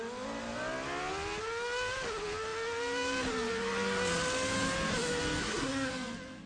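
Car engine accelerating hard through the gears, its pitch climbing, then dropping sharply at each of three gear changes before climbing again, and fading away near the end.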